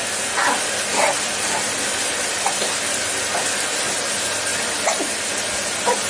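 Shower spray running steadily, with a few brief faint baby noises over it.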